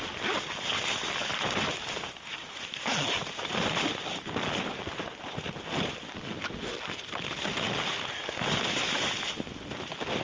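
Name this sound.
zipper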